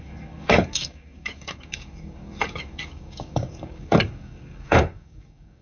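Hatchet splitting firewood into kindling: a handful of sharp chops of the blade into the wood at uneven intervals, with lighter knocks and taps between.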